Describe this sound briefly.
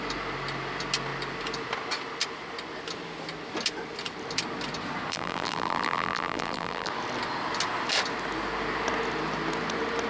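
City street ambience.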